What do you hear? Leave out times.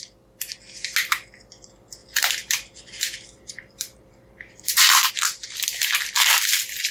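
Foil wrapper of a Pokémon booster pack crinkling as it is handled and opened.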